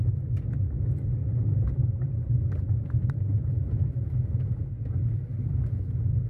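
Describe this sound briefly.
Car driving on a gravel dirt road, heard from inside the cabin: a steady low rumble of tyres and engine, with scattered small clicks and knocks.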